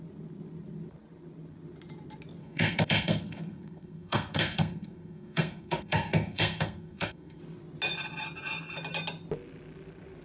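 Egg shell tapped against a wooden counter to crack it: clusters of sharp clicks in quick succession, followed by a brief crackling scrape.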